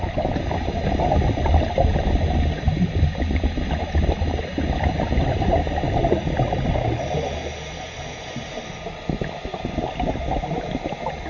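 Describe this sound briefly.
Scuba diver breathing through a regulator, heard underwater: long crackling, gurgling bursts of exhaled bubbles.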